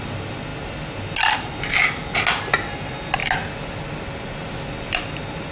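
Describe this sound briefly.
Metal cutlery tapping against a serving plate and a bowl as yogurt is spread and spooned out.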